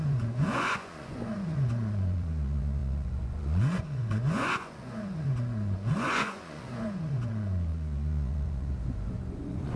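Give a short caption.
2010 Ferrari California's 4.3-litre V8 being revved repeatedly while parked. The engine rises and falls back toward idle over and over, mixing a few long, slow sweeps with quick sharp blips, freely revving.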